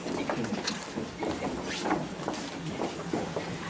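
Indistinct room noise from a gathered group of people: a steady hiss and rustle with no clear voice standing out.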